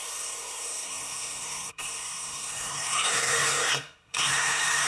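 Electric drill spinning freely with no load, its bit turning in the air: a steady whine, then after a short break it speeds up with a rising whine to a higher steady pitch, stops just before 4 seconds, and starts again near the end.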